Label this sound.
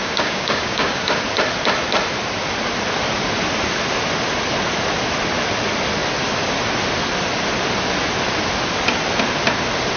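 hammer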